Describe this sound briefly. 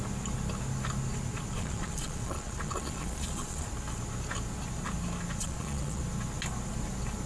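A man chewing food, with scattered small clicks of eating and handling food by hand. A steady low hum runs underneath.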